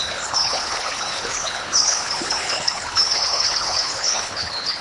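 Running water of a stream with birds singing quick, high trilled phrases over it, fading out toward the end.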